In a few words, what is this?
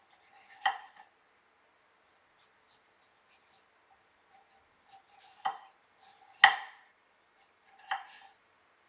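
knife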